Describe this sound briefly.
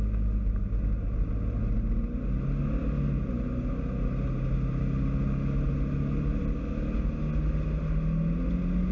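Alfa Romeo 1750 GT Veloce's twin-cam four-cylinder engine revving hard on track, its pitch climbing and falling with throttle and gear changes.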